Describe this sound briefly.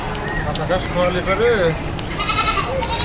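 Goats bleating in a few short, wavering calls, over a steady high-pitched insect drone with occasional bird chirps.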